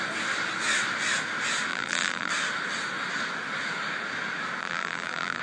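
A large flock of crows cawing overhead, many calls overlapping into a steady chorus, with a louder run of about five evenly spaced caws between a half and two and a half seconds in.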